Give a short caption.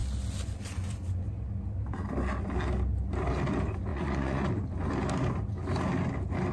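Cake-decorating turntable turning while a metal spatula scrapes and smooths the frosting on the cake's side.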